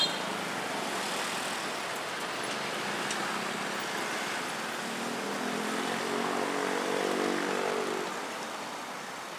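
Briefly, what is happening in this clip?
Steady road traffic: cars, motorcycles and minibuses running past.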